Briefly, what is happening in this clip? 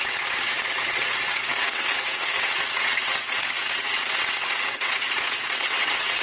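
Wire-feed arc welder laying weld beads on the cracked sheet-steel horn of a Thunderbolt 1003 siren, a steady loud crackle of the arc.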